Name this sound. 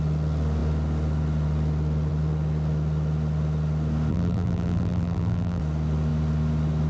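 aircraft engine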